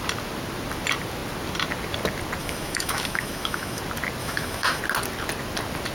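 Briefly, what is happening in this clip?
Ragdoll cat chewing dry kibble: sharp, irregular crunches in clusters with short pauses between them.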